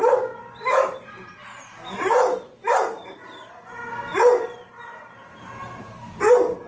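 Dog barking in a shelter kennel, about seven sharp barks at irregular intervals.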